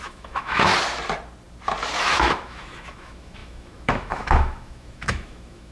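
Handling noises: two stretches of rustling and scraping, then a few sharp knocks as a chainsaw guide bar is laid down on a cardboard-covered counter.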